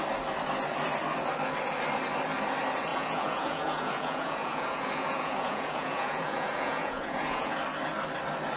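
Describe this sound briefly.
Handheld gas torch flame running steadily with a hiss over wet acrylic paint.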